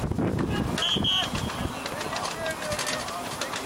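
Shouts and calls of young rugby players carrying across an open pitch during play, loudest in the first second and a half, with two short high chirps about a second in.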